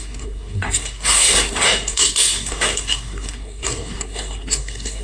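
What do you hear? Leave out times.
Metal parts being handled and probed in a stripped BMW N55 engine: a few sharp metallic clicks and stretches of scraping as a tool works at a crankshaft journal where a seized big-end bearing has ground into the metal.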